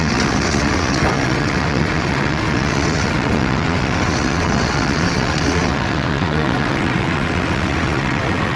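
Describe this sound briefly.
Diesel engine of a Caterpillar crawler excavator running steadily as the machine drives up a steel loading ramp.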